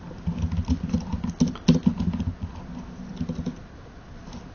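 Typing on a computer keyboard: irregular key clicks, a few at a time with short gaps between them.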